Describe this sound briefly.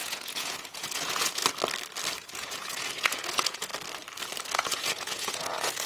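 A crumpled shipping bag crinkling and rustling as hands pull it open to get at the package inside, with irregular sharp crackles.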